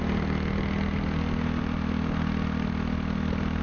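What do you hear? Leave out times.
Motorbike engine running steadily while riding, its pitch drifting up and down with speed.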